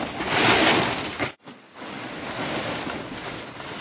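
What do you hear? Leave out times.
Large fan palm leaves rustling and crackling as they are handled, in uneven stretches broken by a few short gaps, with several sharp snaps.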